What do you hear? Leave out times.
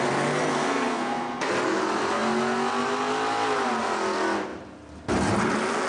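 Drag-racing cars accelerating hard, engines revving in rising sweeps.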